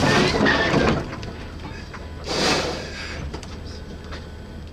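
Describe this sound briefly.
Collision between cars.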